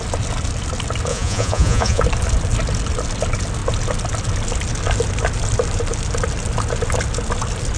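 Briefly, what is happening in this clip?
Water pouring and trickling into a pond, heard through an underwater camera: a steady splashing flow with a low rumble and many scattered small clicks.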